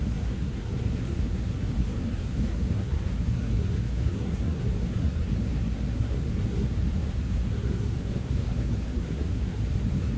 Hyundai Kona electric car - interior - car turning off - silence
vehicle, hyundai, electric, car, automobile, motor, transport, auto, ev, kona, transportation, engine